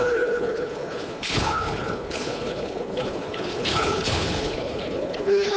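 Kendo fighters shouting kiai, several long held cries, over sharp knocks of bamboo shinai strikes and foot stamps.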